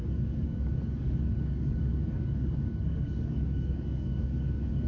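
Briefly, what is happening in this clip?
Cabin noise of a Boeing 737-700 in the climb after takeoff: its CFM56-7B jet engines and the airflow make a steady low rumble with a thin, steady high whine over it.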